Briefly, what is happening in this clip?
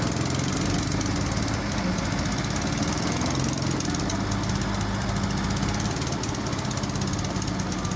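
ACE F15 pick-and-carry crane's diesel engine running steadily.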